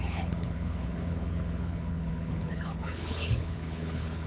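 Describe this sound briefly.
Motorboat engine running at a steady speed while towing a water skier, a constant low drone with rushing wind and water noise over it at times.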